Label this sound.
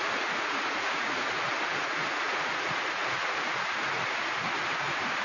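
rain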